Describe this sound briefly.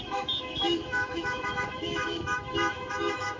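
Many car horns honking at once in protest from a slow convoy of cars. Short, repeated toots overlap with longer held blasts in several different pitches.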